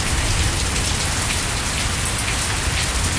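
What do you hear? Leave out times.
Steady rain falling, with many individual drops ticking close to the microphones and a low rumble underneath.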